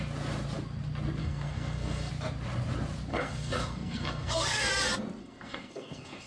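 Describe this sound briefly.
Pigs grunting in a pen.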